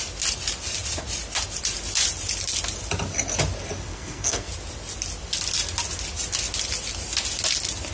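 Salt being sprinkled by hand over boiled potato wedges on a parchment-lined baking tray: light, irregular ticking and crinkling of the paper.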